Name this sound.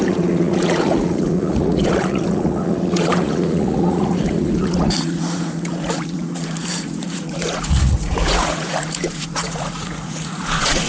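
motor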